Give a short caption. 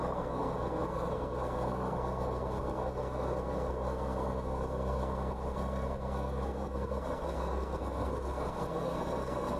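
Car engine running at a steady speed under a constant rush of road noise, from a car driving along.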